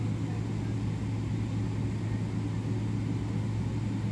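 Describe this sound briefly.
Airliner cabin noise on the ground: the steady drone of the engines and cabin air with a strong low hum, even and unchanging throughout.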